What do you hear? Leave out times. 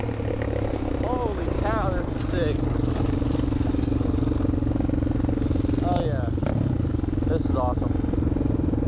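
Honda 400EX quad's single-cylinder four-stroke engine running under way on a dirt trail.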